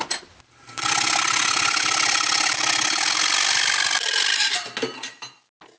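Sheet-metal bracket being worked in a bench vise: a few clicks, then from about a second in a continuous rough mechanical grinding that runs nearly four seconds and trails off into scattered clicks.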